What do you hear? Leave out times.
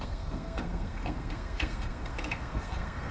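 Scattered metallic clicks and taps of a wrench and hands working the brake line fittings on a master cylinder, over a low steady hum.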